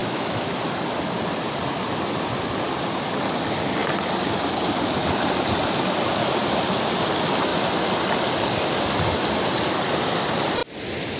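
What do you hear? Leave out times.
A steady outdoor rushing noise.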